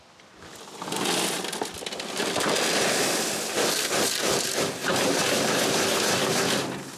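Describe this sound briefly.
Crushed gravel tipped out of a wheelbarrow, pouring and sliding onto a pile in a loud, steady rush.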